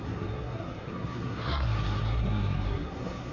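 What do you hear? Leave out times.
Subway train running, heard from inside the car: a steady low rumble.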